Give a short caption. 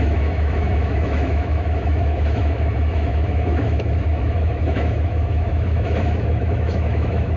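Kanto Railway 2300 series diesel railcar under way, heard from the driver's cab: a steady low engine drone with scattered clicks of the wheels over the rail.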